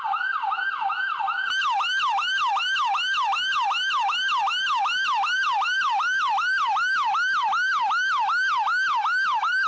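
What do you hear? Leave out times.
Loud vehicle siren in a fast yelp.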